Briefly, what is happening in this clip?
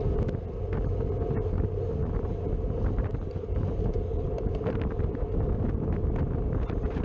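Wind buffeting the microphone of a camera on a road bicycle riding at race speed, over a steady hum of tyres and drivetrain, with scattered short clicks and ticks.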